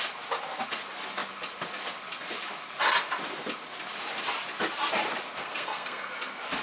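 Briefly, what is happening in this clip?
Handling noise: scattered sharp clicks and knocks at irregular intervals as objects and a power bar are moved about.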